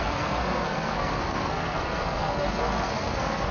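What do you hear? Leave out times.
Fast-flowing rocky mountain stream, water rushing steadily over and around boulders.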